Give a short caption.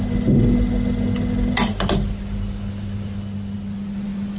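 Icom IC-706MKIIG's internal cooling fan running with a faint, steady low hum, very low in noise. It is wired through a 200-ohm resistor so it runs all the time rather than only on transmit. A few sharp clicks.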